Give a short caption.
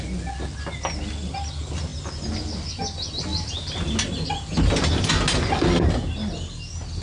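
Small birds chirping outdoors over a low rumble.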